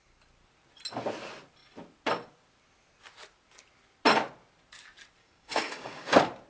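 Zippo lighter that won't light: a sharp metallic clink at the start, then about five short scraping strikes of the flint wheel, spaced a second or so apart, with no flame catching.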